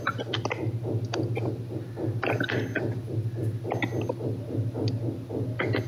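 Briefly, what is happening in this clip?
Irregular clatter of keys typing, picked up over an open video-call microphone, over a steady low electrical hum.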